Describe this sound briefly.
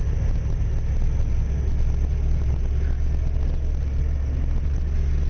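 Engine and tyre noise heard from inside a vehicle driving on a rough dirt road.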